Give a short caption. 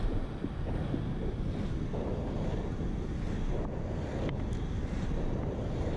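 Heavy wind noise buffeting an action camera's microphone as it moves with an inline skater at about 30 km/h, a fluctuating low rumble with no steady tone.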